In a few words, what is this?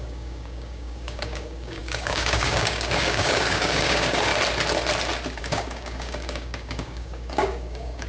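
plastic bag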